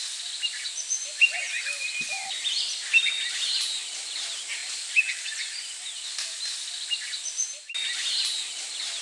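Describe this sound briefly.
Nature ambience of assorted birds chirping and calling over a steady high hiss.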